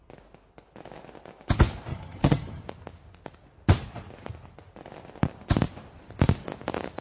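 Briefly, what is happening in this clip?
Fireworks display: rapid sharp bangs and crackle, several close together.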